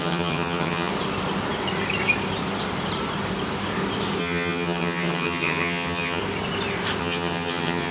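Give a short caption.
Electric motor of a chaff cutter (toka) running with a steady hum.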